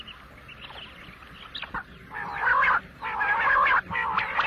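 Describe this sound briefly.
Quail calling: a long run of short, sharp calls given in quick clusters, over and over.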